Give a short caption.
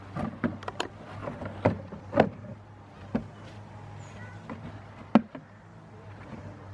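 Goat kid rummaging in a cardboard box on a wooden pallet: irregular sharp knocks and scuffs of cardboard and hooves on wood.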